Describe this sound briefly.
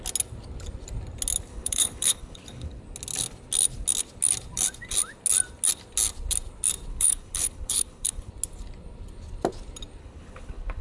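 Ratchet wrench with a 10 mm socket clicking as the nut on the car battery's negative terminal clamp is loosened. A few scattered clicks come first.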